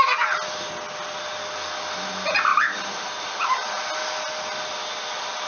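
Vacuum cleaner running steadily, a constant hiss with a fixed high whine, sucking a girl's hair up into a ponytail-binder attachment on the end of the hose.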